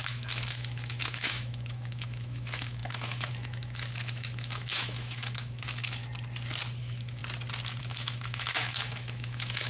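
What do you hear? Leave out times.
Foil wrappers of Pokémon booster packs crinkling and tearing as they are handled and ripped open by hand, in irregular crackles that come and go.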